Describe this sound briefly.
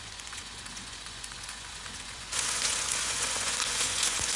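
Thick new-onion rounds sizzling in a little oil in a nonstick frying pan.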